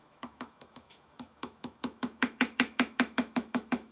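A quick run of about twenty sharp, hollow taps, a few spaced out at first, then quickening to about six a second and growing louder before stopping near the end: a plastic feeding syringe of food paste being tapped.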